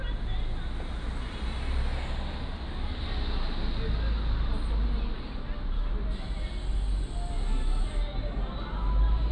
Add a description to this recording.
Walking through the different neighborhoods and shops area, Traffic Sound